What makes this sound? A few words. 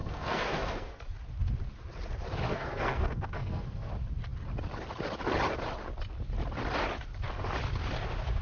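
skis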